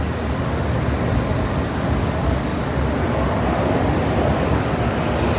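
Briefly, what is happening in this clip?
N700 series Shinkansen train pulling out of the station, its steady running noise growing louder as it gathers speed.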